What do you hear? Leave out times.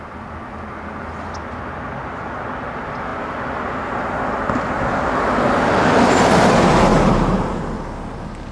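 Small amusement ride train passing close on its track.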